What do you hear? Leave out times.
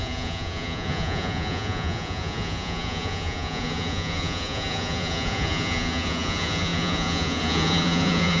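John Deere tractor's diesel engine labouring as the tractor churns through deep mud.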